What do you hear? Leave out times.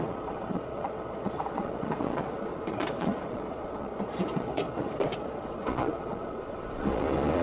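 Knocks from the rear suspension of a BMW E39 Touring, heard from inside the cargo area while driving over bumps, over steady road noise.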